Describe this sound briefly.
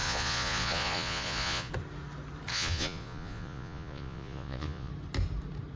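Ryobi cordless drill driving screws into the wall to fix a garage door opener's wall control.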